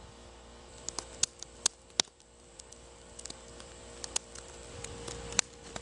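Split-log wood fire crackling, with irregular sharp pops over a low steady background.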